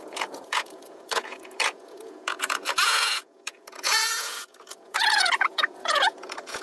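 Ratchet wrench on a long extension with a 10 mm socket, clicking in short irregular bursts as bolts are loosened, with metallic clinks of the tool.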